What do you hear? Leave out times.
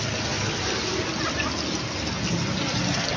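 Hot oil in a wok sizzling steadily with small crackles as egg batter fries and is rolled onto a bamboo skewer for telur gulung.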